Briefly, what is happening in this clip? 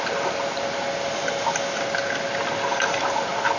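Underwater pool sound: a steady hum.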